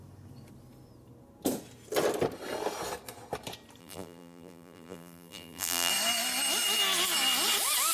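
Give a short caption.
A hand-held rotary grinder cutting a cylinder head's port.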